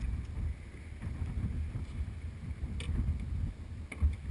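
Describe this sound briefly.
Wind buffeting the camera microphone in a gusty low rumble.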